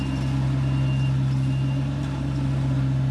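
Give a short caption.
Yanmar AJ323 combine harvester running steadily under load as it cuts and threshes rice, with a constant low engine drone.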